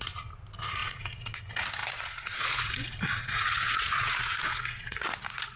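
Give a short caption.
Dry twigs and leaf litter crackling and snapping as a person pushes through undergrowth.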